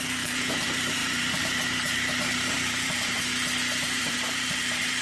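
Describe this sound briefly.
Vertical form-fill-seal powder packing machine with an auger filler running, filling and sealing sachets: a steady mechanical hum with a high whine over it and faint irregular ticking.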